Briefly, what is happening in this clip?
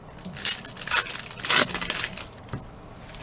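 Plastic packaging being crinkled and torn open, in irregular bursts of rustling with short pauses between them.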